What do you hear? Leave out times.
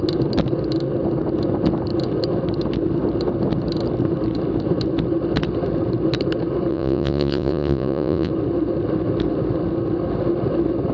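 Steady rumble of road and wind noise from a racing bicycle rolling along with a group of riders, heard through an action camera's microphone, with scattered sharp clicks and knocks.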